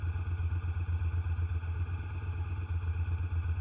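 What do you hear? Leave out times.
Vehicle engine idling steadily, a loud, even low hum with no change in pitch.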